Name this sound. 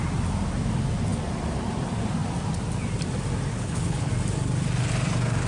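vehicle engine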